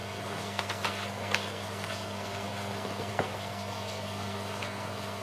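A steady low mechanical hum over a faint hiss, with a few light clicks and knocks. The sharpest click is at the very start, and a few fainter ones fall about a second, one and a half and three seconds in.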